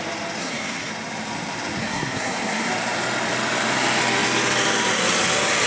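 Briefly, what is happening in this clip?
Diesel engine of a loaded Ashok Leyland tipper lorry running and pulling away.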